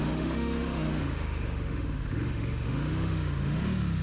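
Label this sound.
motorcycle engine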